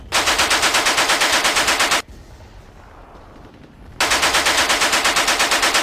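Belt-fed machine gun firing two sustained bursts of about two seconds each, rapid evenly spaced shots at about ten a second, with a short pause between them; the second burst is still going at the end.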